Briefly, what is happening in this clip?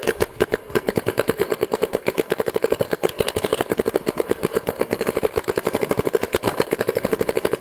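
Proto Reflex Rail paintball marker firing: a few single shots.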